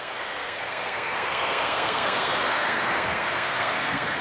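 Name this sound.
jet airliner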